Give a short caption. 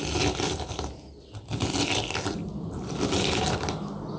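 A wooden masher pounds and squashes pomegranate seeds against the bottom of a glass bowl in irregular strokes.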